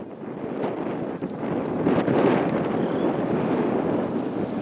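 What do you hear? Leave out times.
Wind buffeting the microphone.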